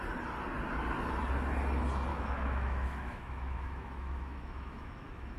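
A car driving past: its tyre and engine noise swells to a peak about one and a half seconds in, then fades away, over a steady low rumble.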